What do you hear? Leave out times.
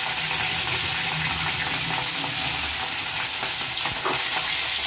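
Whole bata fish frying in hot oil in a kadai, just put in: a steady sizzling hiss with scattered crackles and pops.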